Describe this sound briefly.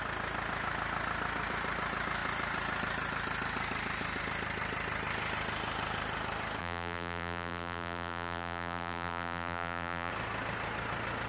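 David Brown 25D tractor's four-cylinder diesel engine running steadily at low speed.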